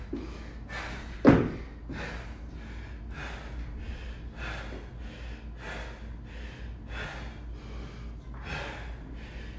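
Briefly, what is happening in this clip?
Heavy, rapid breathing of a man working through burpees over a barbell, with a few loud thumps on the rubber gym mat as he drops down and lands.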